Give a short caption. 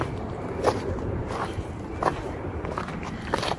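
Footsteps crunching on gravel at a steady walking pace, about eight steps.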